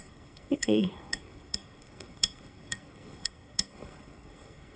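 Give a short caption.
Steel painting knife pinged with a fingertip over and over, flicking white paint off the blade in a spatter.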